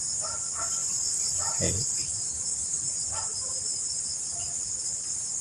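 A steady, high-pitched chorus of field insects chirring without a break.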